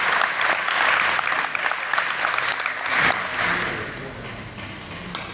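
Audience applauding: a dense patter of hand claps that thins out and fades after about three and a half seconds.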